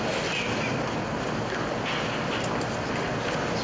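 Steady room noise, a constant hiss, with faint, distant talking off the microphone and a few light clicks.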